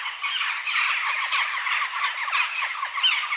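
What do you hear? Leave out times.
Jackdaws calling: a dense, continuous chatter of many short, sharp calls overlapping one another.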